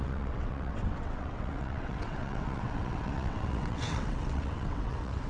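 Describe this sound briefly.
Cars driving past on a city street.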